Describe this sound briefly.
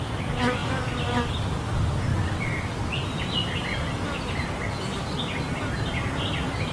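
Forest birdsong: many small birds chirping and twittering at a high pitch throughout.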